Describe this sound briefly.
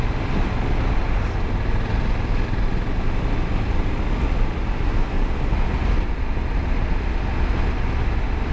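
Honda Africa Twin 1100 motorcycle riding at a steady speed: its parallel-twin engine running evenly under wind and road noise.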